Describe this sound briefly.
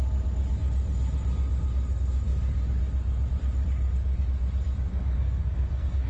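Steady, loud low rumble of BNSF diesel locomotives on a coal train pulling away into the distance.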